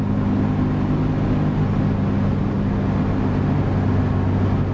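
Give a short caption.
Acura Integra's K20/K24 four-cylinder, heard from inside the cabin, run hard at full throttle through the gears.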